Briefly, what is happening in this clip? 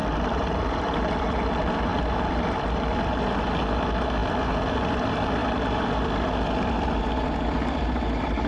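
Yamaha MT-125's single-cylinder four-stroke engine running steadily while the bike is ridden along a gravel road, heard from the bike itself with steady road and wind noise mixed in.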